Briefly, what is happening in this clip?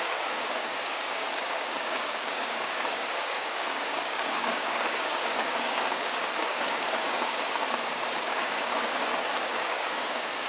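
Heavy rain falling steadily, an even hiss of countless drops with no thunder.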